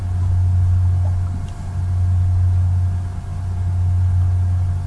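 A steady low hum, with a faint thin steady tone above it.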